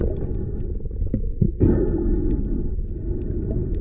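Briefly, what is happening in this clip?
Muffled underwater sound picked up through a waterproof camera housing: a steady low rumble of moving water, with scattered clicks and knocks throughout.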